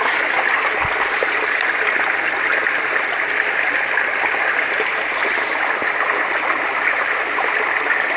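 Steady rush of running water, like a stream, with a soft low thump about half a second in and a faint click shortly after.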